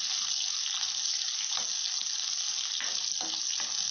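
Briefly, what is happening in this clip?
Oil sizzling steadily as shallots and garlic fry in an iron kadai, with a metal ladle scraping and knocking against the pan as it stirs.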